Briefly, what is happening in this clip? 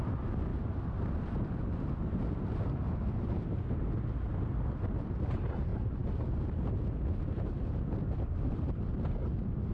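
Steady wind rush buffeting the microphone of a camera riding on a moving car, with road noise underneath.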